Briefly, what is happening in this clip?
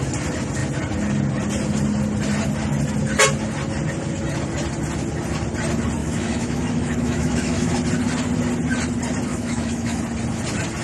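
A Philtranco coach's diesel engine running as the bus drives at highway speed, heard from inside the driver's cab. The engine note rises and falls as the speed changes.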